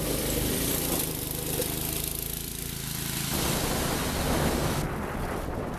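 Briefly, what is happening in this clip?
Small 6 hp engine of a Yerf Dog off-road go-kart running and revving as the kart is driven, with sudden changes in level at several edits.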